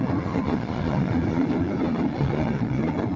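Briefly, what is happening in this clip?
ŽCG class 461 electric locomotive and its passenger coaches passing close by on the line.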